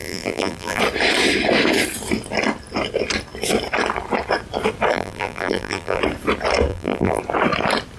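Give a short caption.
Close-miked chewing of a mouthful of small fish roe.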